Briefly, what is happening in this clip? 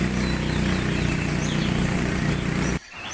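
Waterfall rushing with birds chirping, broken by two brief dropouts.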